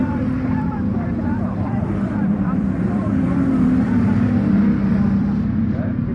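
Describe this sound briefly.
A field of street stock race cars lapping a dirt speedway track. The engines rise and fall in pitch, swelling loud each time the pack comes past and fading as it moves away, several times over.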